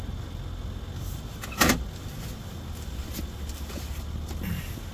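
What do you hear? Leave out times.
Steady low hum of a truck's engine heard inside the cabin while parking at low speed.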